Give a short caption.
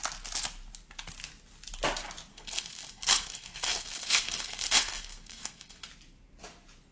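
A hockey card box opened by hand.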